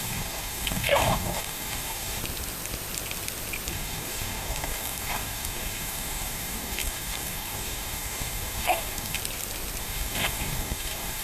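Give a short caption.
Underwater ambience recorded below the sea surface: a steady low hiss with scattered faint clicks and pops, a few of them louder.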